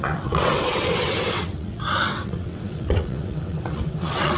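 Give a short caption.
Hands handling and turning a cardboard product box, its surface rubbing and scraping faintly in a few short passes.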